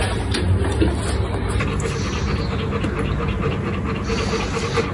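Rottweiler bitch panting faintly while in labour, just after delivering her first puppy.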